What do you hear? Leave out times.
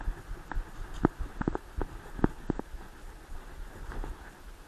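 Muffled thumping and knocking of an action camera jolting on a running dog, with a low thump at each stride.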